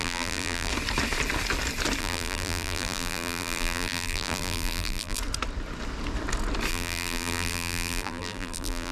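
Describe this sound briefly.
Mountain bike ridden at speed over a rocky trail, its tyres and frame clattering and rattling over the stones, with wind rushing over the microphone.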